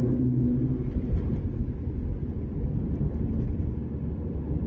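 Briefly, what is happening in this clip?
Engine and road rumble heard inside the cabin of a Daihatsu Terios (1.5-litre four-cylinder) while driving on a highway.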